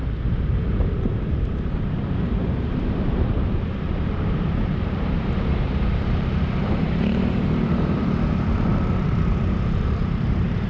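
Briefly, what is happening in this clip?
Steady wind rushing over the microphone while riding along a city road, mixed with the road and engine noise of passing traffic.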